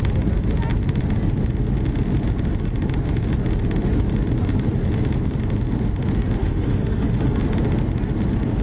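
Boeing 737-800 rolling out on the runway after touchdown, heard from inside the cabin: a loud, steady low rumble of the landing roll.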